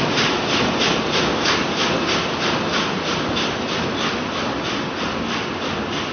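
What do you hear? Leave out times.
Van de Wiele VTR33 carpet weaving machine running at speed.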